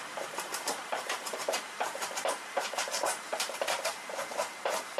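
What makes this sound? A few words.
fleshing knife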